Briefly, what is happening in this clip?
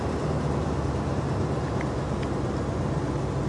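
Ford delivery truck's engine idling, heard from inside the cab, with the air-conditioning blower running as a steady hum.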